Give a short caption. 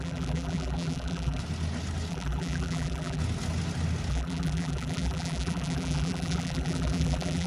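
Rice combine harvester's diesel engine running steadily under load.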